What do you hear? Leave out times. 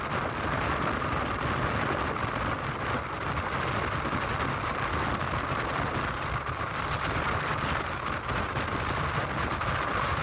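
Steady rushing noise of an Argo Cheribon passenger coach rolling along the track, heard from inside the train.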